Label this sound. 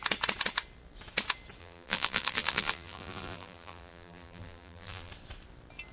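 airsoft gun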